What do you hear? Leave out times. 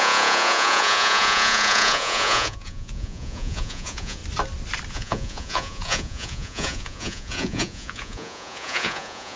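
Hand tools clinking and knocking on car parts.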